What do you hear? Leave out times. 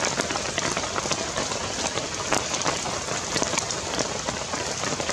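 Steady rain falling, a dense even hiss of drops.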